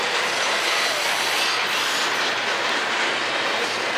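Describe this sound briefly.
Double-stack intermodal freight train's well cars rolling steadily past close by: a continuous loud rumble and clatter of steel wheels on the rails.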